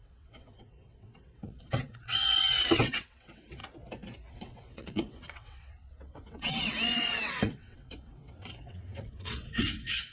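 Cordless screwdriver driving the mounting screws of an electrical receptacle into its wall box. It runs in two short spurts of about a second each, a steady motor whine, with faint clicks of handling in between.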